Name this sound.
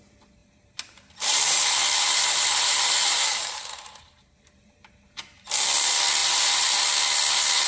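power tool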